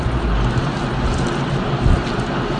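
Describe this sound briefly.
Soft, wet squishing of boiled sour leaves and chillies being squeezed and mashed by hand on a plate, over a steady low hum.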